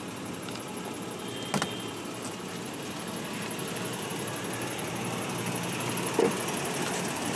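2008 Toyota Tacoma's door: a quick double click of the latch opening, then a single louder knock of the door shutting about six seconds in, over a faint steady hiss.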